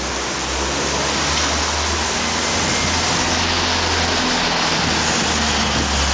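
A motor vehicle's engine and tyres on the street, growing steadily louder to a peak about five seconds in, with an uneven low rumble underneath.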